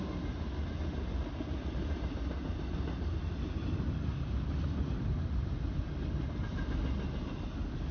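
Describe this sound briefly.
Norfolk Southern intermodal freight cars rolling past, trailer flatcars giving way to double-stack container cars: a steady low rumble of steel wheels on rail.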